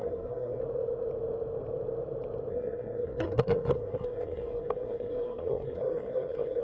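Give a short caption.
Steady riding noise picked up by a bike-mounted camera on a moving bicycle.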